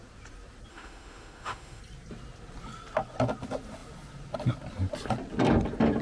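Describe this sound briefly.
Clicks and knocks of handling parts in a van's engine bay.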